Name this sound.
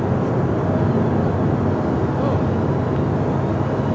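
train horn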